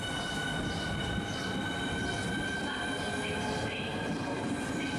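Southeastern Class 395 high-speed electric train running past along the platform at close range: a steady high whine from its electric traction equipment, in several held tones, over the continuous rumble of its wheels on the rails.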